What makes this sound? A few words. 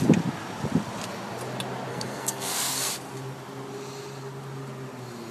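car door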